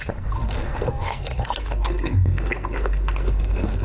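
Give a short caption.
Close-up eating sounds: chewing and biting strawberries with whipped cream, with a metal fork clicking and scraping on the tray as each strawberry is speared. A few sharper clicks stand out among the steady crackle of chewing.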